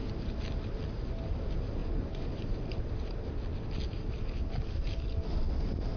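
Wind buffeting the microphone: a low, gusting rumble, with a few faint ticks over it.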